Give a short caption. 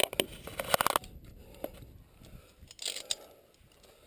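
Scraping and rubbing of a climber's body, clothing and gear against the rock, close to the microphone.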